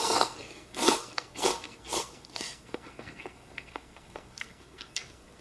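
A man slurping instant cup noodles: one long slurp, then several short slurps about half a second apart, then quieter chewing with small wet clicks.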